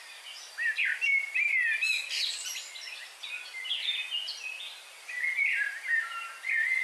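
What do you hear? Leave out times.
Small birds chirping and twittering in irregular bursts, with quieter stretches between them.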